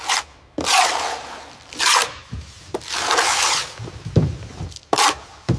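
About six rough scraping and rubbing strokes of a trowel on floor adhesive and of carpet being worked onto a floor, with a couple of dull thumps in the second half.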